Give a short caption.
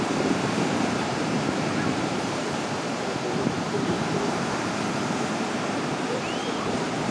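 Lake Michigan surf breaking steadily on the shore, with wind buffeting the microphone.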